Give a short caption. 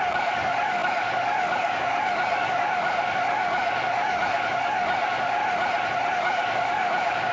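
Golf cart tyres squealing without a break as the cart spins in tight circles, one steady, unchanging squeal.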